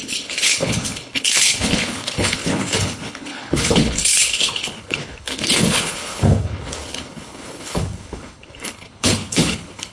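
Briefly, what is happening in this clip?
Packing tape on a cardboard shipping box being slit with a utility knife and torn, with irregular scrapes, rips and rustling of cardboard and plastic as the flaps are pulled open and a boxed item is lifted out.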